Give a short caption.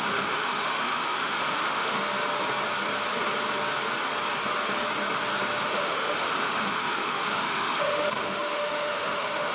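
Portable upholstery spot cleaner (a 'steamer') running, its motor sucking cleaning liquid and coffee out of a fabric recliner through the hose and handheld nozzle.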